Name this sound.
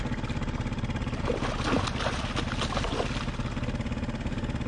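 fish splashing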